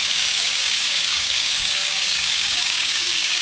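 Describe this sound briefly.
Tarantulas frying in hot oil in a steel wok: a steady sizzle.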